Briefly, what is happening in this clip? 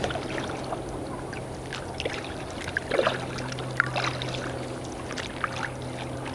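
A kayak being paddled.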